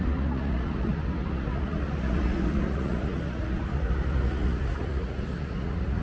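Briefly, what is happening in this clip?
City street traffic: cars and other vehicles running and passing, a steady mix of engine and tyre noise.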